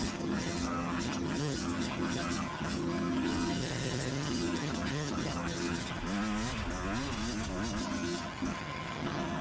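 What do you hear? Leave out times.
Beta RR 250 Racing's single-cylinder two-stroke engine, fitted with an S3 high-compression head, under way on a dirt trail: its revs climb and drop again and again as the throttle is opened and closed.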